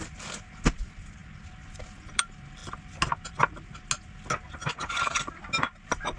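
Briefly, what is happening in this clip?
Kitchen handling: a spoon, ceramic bowls and a plate clinking, tapping and scraping on a benchtop in scattered short strokes.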